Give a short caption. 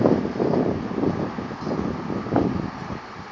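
Intercity train rolling into a station, heard from on board: loud uneven clatter of wheels over points and rail joints, with a few sharp knocks.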